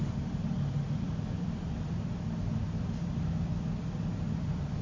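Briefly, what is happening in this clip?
Steady low background hum.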